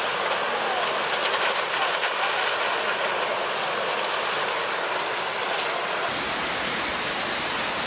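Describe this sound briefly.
Tsunami floodwater rushing with a loud, steady roar.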